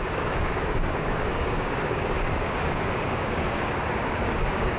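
Outdoor wind buffeting the microphone as a steady, uneven low rumble, with a faint steady hum underneath.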